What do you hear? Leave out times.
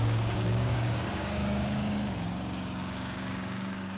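Monster truck engine running hard at high revs with a steady drone.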